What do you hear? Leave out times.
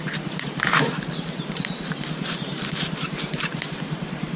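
Knife cutting onions on a board.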